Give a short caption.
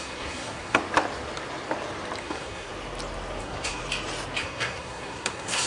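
Metal fork clinking and scraping against a small bowl, with mouth sounds of eating. The sharp clinks come several times.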